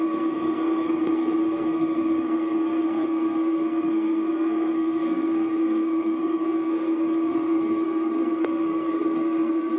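Steady jet airliner cabin noise from a Boeing 737's CFM56 turbofan engines in flight: a constant drone with a steady low hum tone under the rush of air.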